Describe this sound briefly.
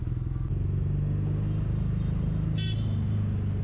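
Motorcycle engine running as the bike pulls away and rides through slow traffic.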